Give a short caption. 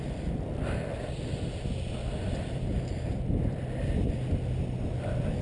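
Steady low wind rumble buffeting a handlebar-mounted GoPro's microphone as the bicycle rolls along a paved path.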